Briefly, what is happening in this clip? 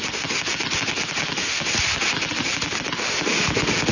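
Aerial fireworks launching and bursting in a dense run of rapid crackling pops, with a few heavier booms.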